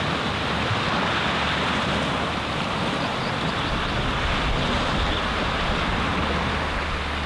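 Baltic Sea surf washing onto a beach, a steady rushing wash of waves with a low rumble underneath.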